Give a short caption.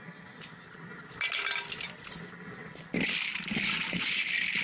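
Expanded-clay pellets clattering and scraping against a metal pan as they are tipped in and stirred through melted sulfur, in a string of rattling bursts with short pauses between.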